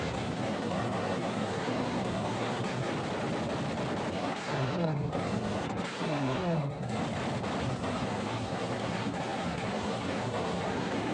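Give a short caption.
Supercharged Top Fuel dragster engine running loud and steady during a pit warm-up.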